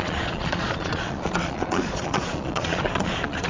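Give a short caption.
Plastic trigger spray bottle squeezed over and over, each pull a short click and a spritz of spray onto a wooden fence, in many quick, unevenly spaced strokes.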